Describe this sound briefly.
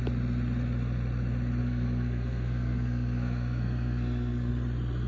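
Blue Bird TC2000 bus engine idling steadily.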